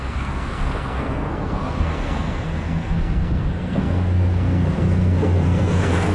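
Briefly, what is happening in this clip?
A diesel railcar passes.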